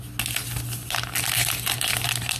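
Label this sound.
card pack wrapper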